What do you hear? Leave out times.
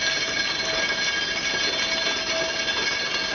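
1904-built Mount Washington Cog Railway steam locomotive No. 9, Waumbek, working past at close range with a coach: a steady, loud mix of escaping steam and running-gear noise, with several steady high tones over it.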